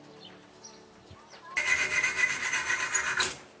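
A metal fitting clamped in a bench vise being cut down by hand. A loud, fast, rhythmic rasping of metal on metal starts a little under two seconds in and stops abruptly after about a second and a half.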